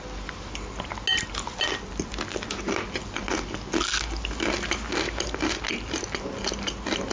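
Close-up crunching and chewing of a bite of pizza crust, many short crisp crackles. About a second in come two light clinks of a metal spoon set down in a glass soup bowl.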